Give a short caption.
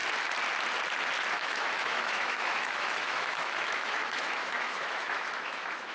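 Audience applauding.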